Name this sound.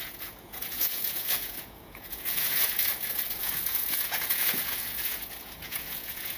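plastic wrap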